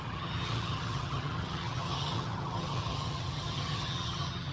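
Automatic car wash machinery running, heard from inside the car: a steady low hum with hiss that swells and fades a few times.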